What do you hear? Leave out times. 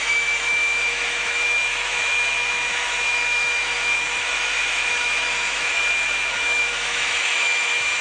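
Parkside 1800 W twin-paddle mixer's electric motor whining as it stirs concrete mix in a bucket.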